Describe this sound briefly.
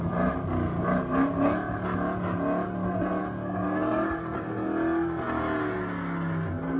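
Cadillac CTS-V's V8 running and being revved, its pitch swelling up and dropping back over and over in short throttle blips.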